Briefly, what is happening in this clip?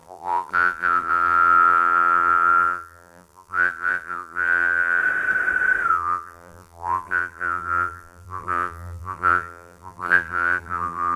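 A person whistling a slow tune alone, unaccompanied, in phrases of long held notes and short runs of quick notes, with brief pauses between phrases.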